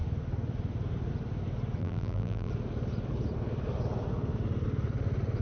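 An engine running steadily, a low rumble with a fast even pulse that grows a little louder near the end.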